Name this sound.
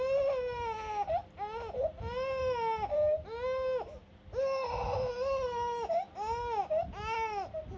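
baby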